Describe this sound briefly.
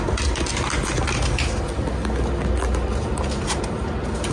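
Shiba Inu puppies' claws clicking irregularly on a wooden floor as they scuffle over a plush toy.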